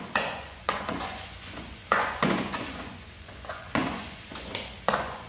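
A metal ladle scraping and knocking against a steel wok as vegetables are stirred. About eight sharp strokes at an uneven pace, each ringing briefly.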